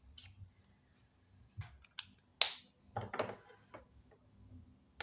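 A handful of sharp plastic clicks and taps against near silence, the loudest a little under two and a half seconds in: felt-tip markers being handled as the blue marker is capped and put down and a red one picked up.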